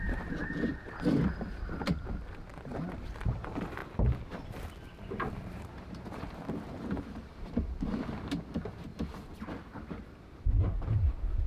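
Rooftop tent being set up: scattered knocks and clicks from the tent's folding sections and the aluminium tray and steps as someone handles the tent and climbs up. A short squeak near the start slides down slightly in pitch, with a sharp knock about three and a half seconds in.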